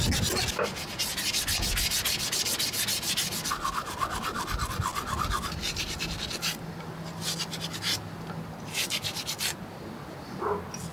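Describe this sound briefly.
A bristle brush scrubbing metal vise parts in soapy water, in rapid back-and-forth strokes with a few sharp clicks as parts are handled.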